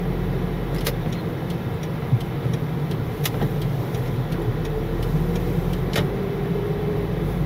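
Car driving along, a steady low rumble of road and engine noise, with three sharp clicks and a few fainter ticks spread through it.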